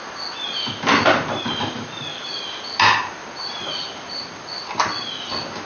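A lathe apron's half-nut mechanism worked by hand on the lead screw: three sharp metallic clicks about two seconds apart, the loudest in the middle, as the test half nut is engaged and released. Crickets chirp in a steady rhythm behind it.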